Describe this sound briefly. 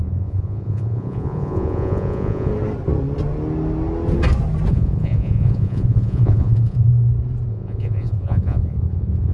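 Volkswagen Jetta TSI's turbocharged four-cylinder, breathing through a freshly fitted 3-inch stainless exhaust, heard from inside the cabin under hard acceleration.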